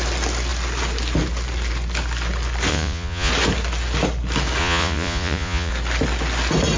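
Crumpled packing paper and plastic wrapping crinkling and rustling as they are pulled about and lifted out of a cardboard box, in irregular handfuls, loudest near the end.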